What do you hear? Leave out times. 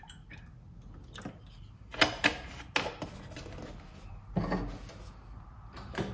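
Kitchen handling sounds while oatmeal is prepared.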